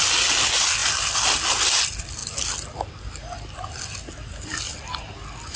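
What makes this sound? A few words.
crunching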